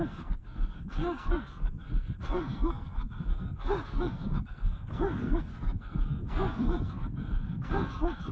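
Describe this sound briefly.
A runner breathing hard in a steady rhythm, each breath voiced with a short rise and fall in pitch, over the regular low thud of footfalls on the path.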